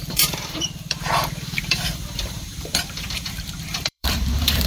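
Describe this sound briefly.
Metal spatula clattering and scraping in an iron wok as cut eggplant and potato are dropped in and stirred into frying vegetables: scattered light clicks and knocks.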